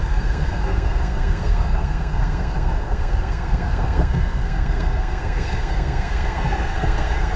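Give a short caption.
Steady road noise inside a moving car's cabin at highway speed: a continuous low rumble of tyres and engine with a hiss of wind and passing traffic.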